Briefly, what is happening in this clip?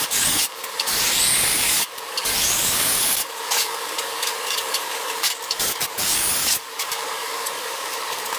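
A power tool working on the sheet-metal edge of an old truck roof skin while the spot welds are being taken apart.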